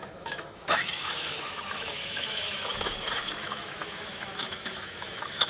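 La Marzocco Strada X steam wand opening about half a second in and steaming milk in a stainless steel pitcher: a steady hiss with bursts of crackling as the milk is aerated.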